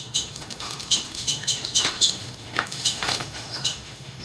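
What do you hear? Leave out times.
Plastic packaging crinkling and rustling as a boxed gimbal is handled and turned over: many small irregular crackles and light taps.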